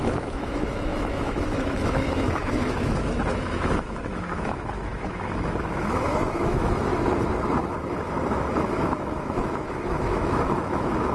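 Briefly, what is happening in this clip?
Onboard driving noise of an electric go-kart with two 48 V 1,000 W motors: a steady rush of wind and tyre noise, with the motors' whine rising and falling with speed.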